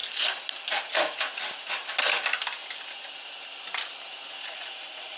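Handling clicks and knocks from a cut-down plastic milk jug and a metal tool, the loudest a little over two seconds in, with another knock about four seconds in; then only a faint steady hiss.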